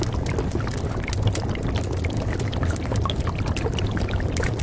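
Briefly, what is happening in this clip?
Liquid in a cauldron bubbling steadily with a low gurgle, dotted throughout with many small pops and crackles.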